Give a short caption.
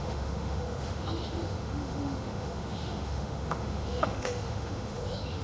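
Outdoor ambience.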